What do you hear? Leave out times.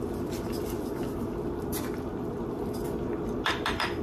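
A pot of vegetable soup boiling with a steady low bubbling while a small wooden spoon stirs in salt.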